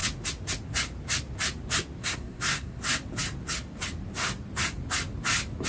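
A sponge wiped in quick repeated strokes over a foam piece, spreading a thin coat of liquid latex. The strokes are soft, faint swishes at about three a second.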